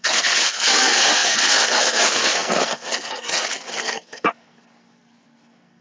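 Thin plastic bag crinkling and rustling as it is handled for about four seconds, then a couple of light clicks.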